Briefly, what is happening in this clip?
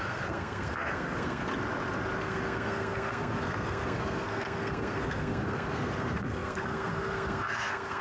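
Open safari vehicle driving along a sandy dirt track.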